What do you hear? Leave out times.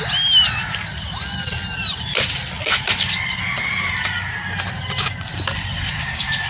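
Hungry young kittens mewing over and over in short, high-pitched cries.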